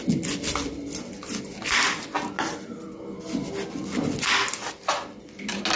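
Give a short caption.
Dry, papery red-onion skin crackling and rustling as it is peeled off with a kitchen knife, with irregular sharp clicks and taps of the knife and onion on a plastic cutting board.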